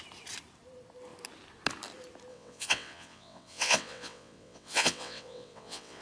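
Flint being knapped: a sharp snap roughly once a second as flakes break off the stone, the loudest a little past the middle.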